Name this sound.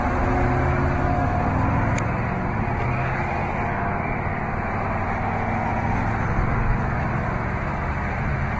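traffic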